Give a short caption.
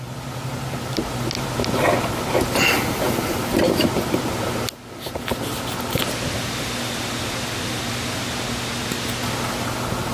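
Steady low hum of room tone with scattered clicks and knocks from handling, and a few sharp clicks.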